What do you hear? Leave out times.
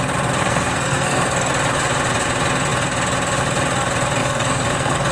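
Organic-waste chopper with a twelve-blade cutter, belt-driven by a stationary single-cylinder diesel engine, running steadily while shredding organic waste for compost.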